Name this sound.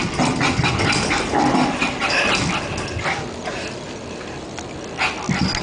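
dog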